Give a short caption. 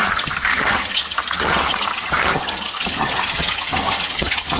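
Water running from a bamboo spout into a stone hand-washing basin, spilling over its rim and splashing onto the stones below in a steady trickle, with a few footsteps on stone paving.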